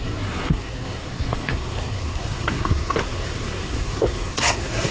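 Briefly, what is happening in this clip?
Sliced onions frying in oil in a steel pan over a wood fire, with a metal spoon clicking against the pan as tomato paste is spooned in.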